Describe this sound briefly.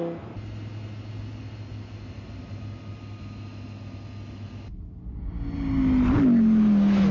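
Audi R8's naturally aspirated V10 engine, heard in a run of drive shots that change abruptly.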